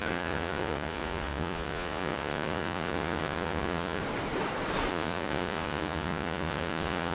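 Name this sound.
ocean waves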